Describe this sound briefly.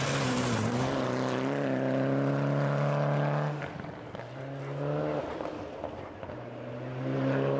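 A Mitsubishi Lancer Evolution VI rally car's turbocharged four-cylinder engine at full throttle on gravel stages. It revs up through the gears, with breaks at each shift, over the hiss of tyres and flung gravel. It goes by several times, cut together.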